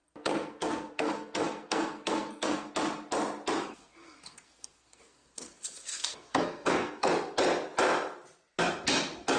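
Claw hammer tapping the hooks of a metal electrical outlet box into a wooden 2x4 stud: three runs of quick blows, about three a second, each with a short metallic ring. The first run is followed by a pause of about two seconds.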